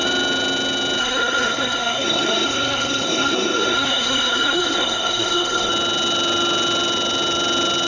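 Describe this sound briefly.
CH-46 helicopter cockpit sound: a steady high turbine whine of several held tones over a hiss.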